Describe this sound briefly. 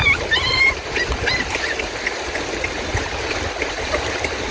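Puppies whining in short, high-pitched yelps.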